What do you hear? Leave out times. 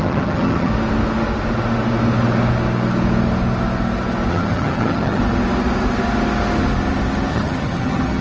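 Boat engine running steadily, a continuous low drone heard on board while under way.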